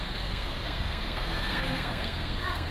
Walking in the shopping street, Various store sounds, Traffic sound